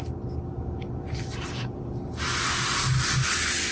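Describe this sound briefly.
Gloved hands handling a cardboard phone box: a few faint brushes and rustles.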